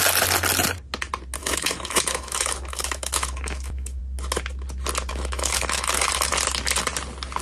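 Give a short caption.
Shiny foil toy wrapper crinkling and tearing as it is pulled open by hand.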